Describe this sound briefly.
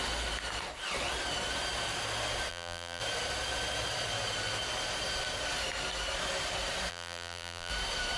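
Electric L-motors and plastic gearing of a CADA C61056 brick-built remote-control bulldozer whining steadily as it drives, with its plastic tracks rumbling on a wooden floor.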